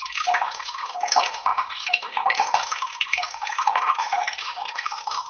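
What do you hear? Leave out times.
Steady trickling, splashing water.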